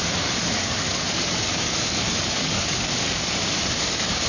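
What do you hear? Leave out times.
Low, tiered forest waterfall cascades rushing steadily, swollen with muddy rainy-season water.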